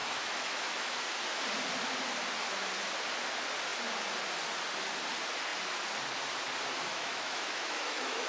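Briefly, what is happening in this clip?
Underground cave river rushing over rocks: a steady, loud rush of water.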